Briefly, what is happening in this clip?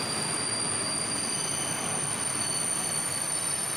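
Passenger train braking to a stop, heard from inside the carriage: the wheels and brakes squeal in several high steady tones over the rolling rumble.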